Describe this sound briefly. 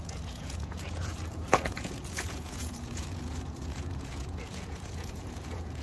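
Rustling and crinkling handling noise from a hand-held phone on a walk, over a low rumble, with scattered light clicks.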